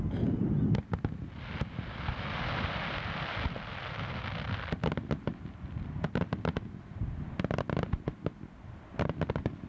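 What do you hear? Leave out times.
Daytime aerial fireworks bursting overhead.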